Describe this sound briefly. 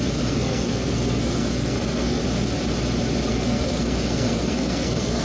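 Aquarium equipment running: a steady low hum with an even hiss over it.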